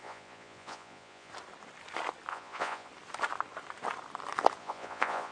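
Footsteps on a gravel driveway, a crunch with each step, faint at first and louder from about halfway through.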